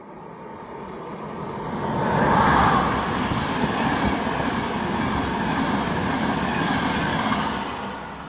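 Passenger train running through the station at speed. The sound builds as the locomotive approaches and is loudest about two and a half seconds in, then holds as a steady rush and rumble of the coaches going by, and fades near the end as the train goes away.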